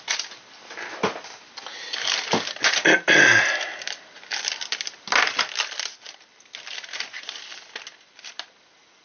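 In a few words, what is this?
plastic bag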